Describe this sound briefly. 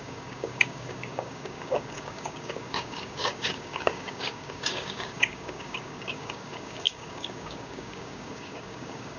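A person chewing a mouthful of raw shark sashimi.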